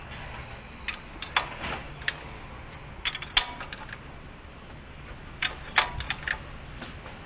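Ratchet wrench clicking as the alternator bracket bolt is tightened: three short runs of clicks a couple of seconds apart.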